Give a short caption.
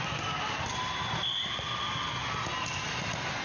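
Busy volleyball hall.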